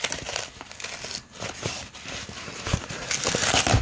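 Cardboard shipping box being torn open along its perforated tear strip: a continuous ripping of card, with small sharp cracks, getting louder and harsher near the end.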